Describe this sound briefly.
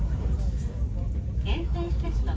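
Low, steady rumble of a railway car running along its track, heard from inside the passenger cabin.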